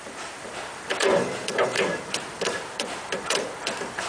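A run of sharp mechanical clicks from the 1986 MTD lawn tractor, about two or three a second and irregular, starting about a second in, with no engine running. Some clicks ring briefly.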